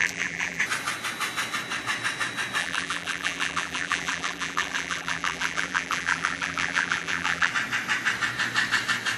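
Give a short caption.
Simulated steam exhaust from a Soundtraxx Tsunami sound decoder in a model 2-6-6-0 articulated steam locomotive: a steady run of quick, even chuffs with hiss as the engine pulls its train.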